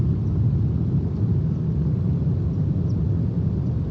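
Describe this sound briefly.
Steady low rumbling noise with no clear pitch, fluttering in level, with a few faint high ticks.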